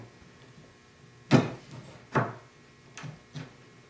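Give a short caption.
Sharp wood chisel pushed by hand, paring the cheeks and shoulder of a sawn Sipo (African mahogany) tenon to its layout lines: about a dozen short slicing scrapes at irregular intervals.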